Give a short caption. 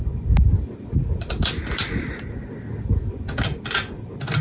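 A hand working the pull chain of a Hampton Bay Minuet II ceiling fan: a string of sharp, irregular clicks from the pull-chain switch and the metal chain.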